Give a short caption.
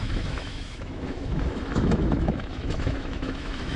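Mountain bike ridden fast down a dirt and gravel trail: a steady rumble of tyres on rock and dirt, mixed with wind noise on the camera's microphone.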